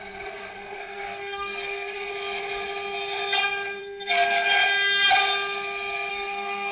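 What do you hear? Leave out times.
JCUT 4-axis CNC router spindle whining steadily as its carving bit cuts into a log turning on the rotary axis.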